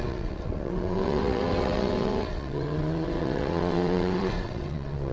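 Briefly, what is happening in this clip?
Mitsubishi Lancer Evolution VIII GSR's turbocharged 2.0-litre four-cylinder, rated at 380 hp, heard from inside the cabin as it accelerates hard. The revs climb and drop again and again at each gear change.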